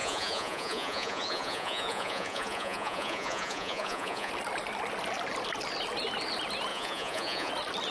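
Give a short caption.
Water running steadily over a small rocky cascade into a pool.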